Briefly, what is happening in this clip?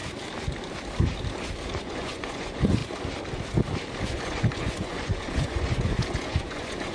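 Wind buffeting the microphone over the tyre rumble and frame rattle of a mountain bike riding a rough dirt track, with irregular knocks as the wheels hit bumps.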